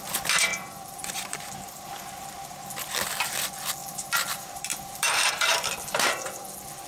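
Irregular sharp clicks, clinks and crackles at a wood-burning stove with foil-wrapped sweet potatoes roasting on the embers, about eight distinct hits with the loudest cluster in the second half.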